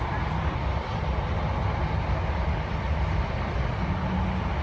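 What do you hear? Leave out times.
Interior running noise of a Class 319 electric multiple unit on the move: a steady rumble of wheels on rails.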